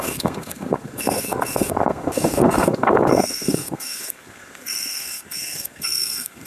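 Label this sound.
power drill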